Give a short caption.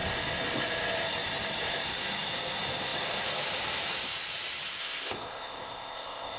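Steam locomotive standing at the platform, hissing steam loudly around its cylinders, with a high whistling edge to the hiss.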